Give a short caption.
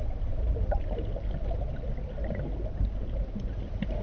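Seawater sloshing and churning heard underwater, muffled, over a steady low rumble and scattered small clicks.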